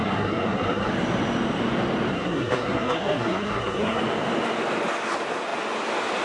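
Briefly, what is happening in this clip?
R160 subway train entering an underground station, running along the platform and braking toward a stop, with a loud rumble of wheels on rail.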